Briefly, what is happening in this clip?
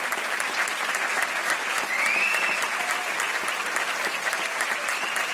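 Large audience applauding steadily, with a few short high calls over the clapping.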